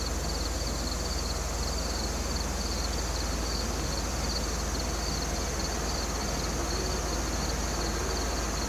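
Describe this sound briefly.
Steady chorus of insects: a continuous high, finely pulsing trill, with a low hum beneath it.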